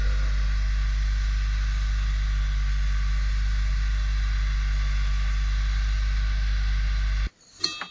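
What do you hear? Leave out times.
A small motorised appliance running steadily with a low hum and a whine.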